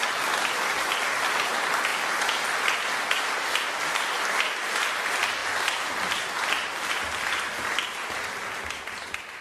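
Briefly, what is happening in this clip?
Audience applause breaks out all at once and runs on steadily.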